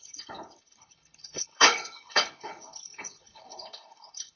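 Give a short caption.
Meatballs frying in hot oil in a cast-iron skillet: steady sizzling with constant small pops and crackles.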